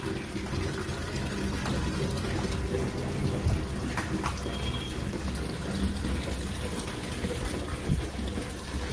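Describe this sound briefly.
Water running steadily as the split air conditioner's dust-clogged air filters are washed.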